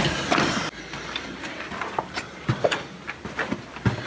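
Handling noise from fumbling with a camera and its light: a few sharp clicks and scuffs in the first second, then near quiet with scattered faint ticks.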